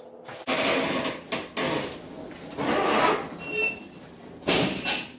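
Irregular clattering, rubbing and scraping as a riding lawn tractor, engine off, is pushed by hand across a concrete floor, with a brief squeak a little past the middle.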